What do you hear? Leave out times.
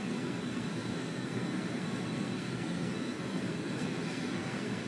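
Jet airliner engine noise heard inside the cabin during the takeoff roll and climb-out: a steady rushing drone at takeoff power.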